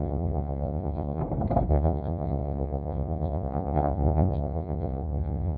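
Wind noise on the microphone: a steady low rumble, with scattered light knocks and clicks.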